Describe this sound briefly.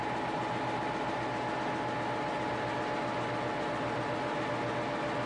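Nohab diesel locomotive's EMD two-stroke diesel engine running loud and steady, heard up close inside the engine room.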